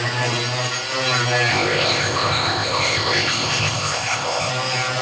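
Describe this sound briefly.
Ryobi angle grinder fitted with an Arbortech carving wheel, running steadily as it carves into the edge of a walnut slab. Its motor pitch wavers slightly as the wheel bites into the wood.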